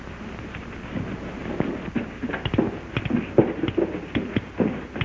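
Footsteps on a hard floor: a run of quick, irregular knocks that starts about half a second in and grows busier.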